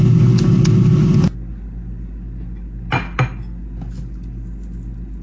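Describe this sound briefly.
Air fryer running with a steady low rumbling hum while it preheats, under the crinkle of the plastic bag of frozen chicken being opened.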